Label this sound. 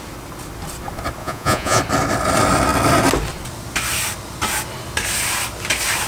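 edge beveler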